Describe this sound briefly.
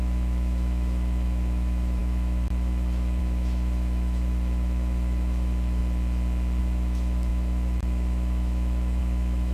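Steady electrical mains hum, a low buzz with a stack of overtones, running unchanged, with a few faint clicks scattered through it.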